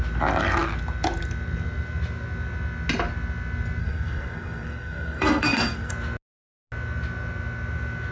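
Ladle stirring thin potato-tomato curry in a pot, with a few light taps. About five and a half seconds in, a glass lid clinks down onto the pot. A faint steady hum runs underneath.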